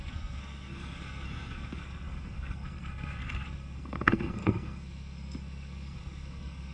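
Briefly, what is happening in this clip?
Off-road race car engine idling steadily with a low drone.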